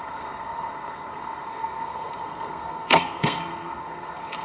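White Feather Wingz Carbon horsebow shot: a sharp snap of the string on release, then a second, quieter smack about a third of a second later, the arrow striking the target.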